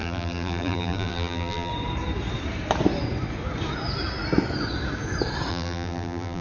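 Several birds chirping and calling over a steady low background rumble of outdoor noise, with a few brief sharp clicks.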